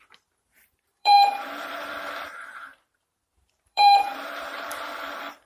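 Treat & Train remote treat dispenser sounding its short beep and then running its motor for about a second and a half as it turns the tray to release a treat. This happens twice, about three seconds apart.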